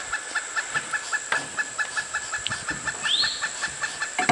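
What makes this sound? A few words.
woodpecker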